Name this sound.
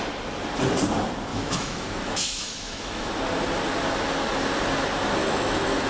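industrial fryer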